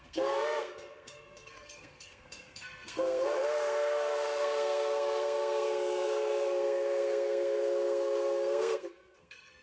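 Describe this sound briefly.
A steam locomotive's multi-note chime whistle blows.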